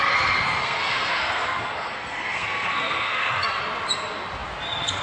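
A ball bouncing repeatedly on an indoor court floor, with short high sneaker squeaks near the end, over crowd chatter.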